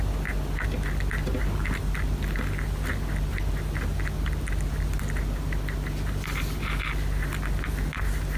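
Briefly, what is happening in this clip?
Paintbrush stirring and dabbing watery paint with purple wax flecks in a plastic palette well. It makes faint, irregular small wet clicks and taps, dozens spread throughout.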